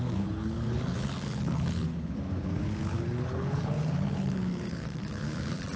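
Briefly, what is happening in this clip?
Several street stock demolition derby cars' engines revving up and down together, their pitches rising and falling over one another.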